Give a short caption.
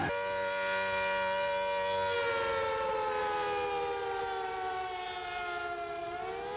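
A civil defense siren wailing.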